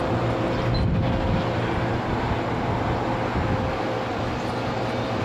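Steady low outdoor rumble, like a vehicle engine or wind on the microphone, with a faint steady hum and a louder low surge about a second in.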